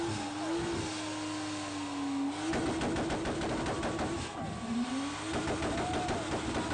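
Car engine held at high revs during a burnout, with a fast crackling rattle through much of it and a brief rise in revs about four and a half seconds in.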